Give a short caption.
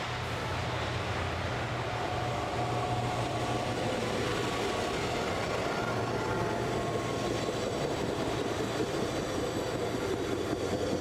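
Frecciabianca passenger train running through the station on the rails: a steady rolling rumble of the coaches' wheels.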